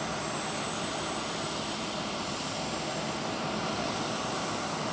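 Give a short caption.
AgustaWestland AW139 helicopter's twin Pratt & Whitney PT6C-67C turboshaft engines running.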